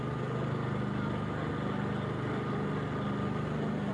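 Steady mechanical drone, like a motor running at a constant speed, with a thin steady whine above it.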